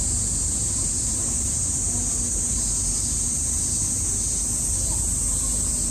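Cicadas singing in a steady, unbroken high hiss, over a low background rumble.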